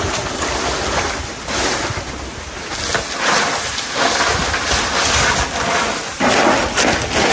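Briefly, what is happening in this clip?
Dry palm-leaf thatch rustling and crackling as it is handled and walked on along a bamboo roof frame.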